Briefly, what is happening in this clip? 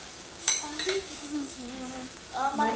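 A spoon stirring in a cooking pot, clinking sharply against it a few times, over a light hiss of frying.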